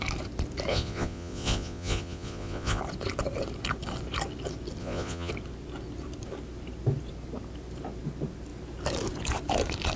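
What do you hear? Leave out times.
Close-miked chewing of raw whiteleg shrimp, a crunchy bite.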